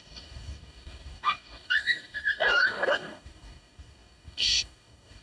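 A dog whining and yelping: a run of short, high cries that slide up and down, about one and a half to three seconds in. A brief hissy burst follows near the end.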